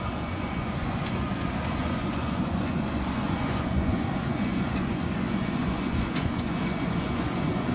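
Blast-fed charcoal furnace in a hole in the ground, roaring steadily under forced air, with a few sharp pops from the burning coals.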